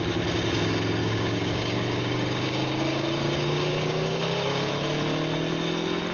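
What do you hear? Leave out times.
Aprilia Tuono V4 Factory's V4 engine running at a steady cruise with wind rushing past.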